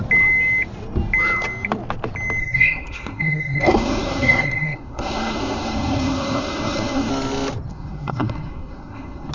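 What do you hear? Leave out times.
2000 Honda Insight's driver's-door power-window motor running in short strained bursts.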